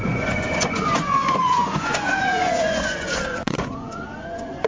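Police siren wailing: a long tone slides slowly down in pitch, then swings back up near the end, over a low vehicle rumble and scattered clicks.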